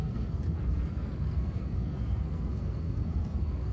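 Steady low rumble of an Airbus A350-1000 on short final, heard from inside the cabin: the Rolls-Royce Trent XWB engines at approach power and the airflow past the fuselage, just before touchdown.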